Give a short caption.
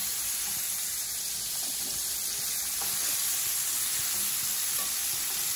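Lobster meat frying in hot oil in a nonstick pan, a steady sizzle, with a few light taps as tongs turn the pieces.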